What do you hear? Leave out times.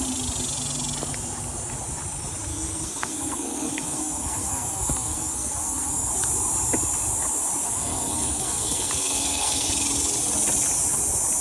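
Steady high-pitched insect chorus over a low rumble, with faint scattered ticks from footsteps on a dirt trail.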